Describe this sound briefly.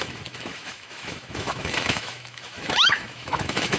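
Trapped red junglefowl rooster thrashing and beating its wings in dry leaf litter, in rapid repeated flurries.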